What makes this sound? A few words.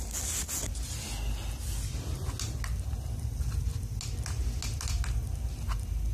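plastic packaging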